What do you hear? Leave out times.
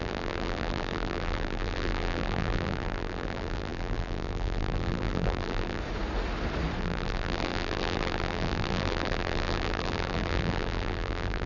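Heavy rain on a moving car's roof and windscreen, mixed with tyre hiss on the flooded road and a low steady road rumble, heard from inside the cabin.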